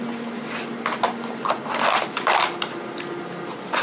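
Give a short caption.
Dog Brick interactive treat puzzle being worked by a dog: scattered clicks and knocks of its pieces.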